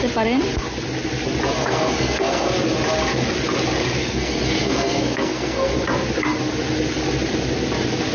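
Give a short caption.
Wooden spatula stirring vegetables and shrimp in a nonstick frying pan, with a steady sizzle of frying and a few sharp taps and scrapes of the spatula against the pan.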